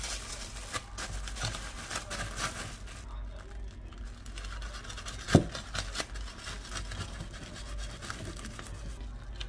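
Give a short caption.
Thin clear plastic wrap crinkling and rustling as it is pulled and pressed tightly around a tall sandwich by hand.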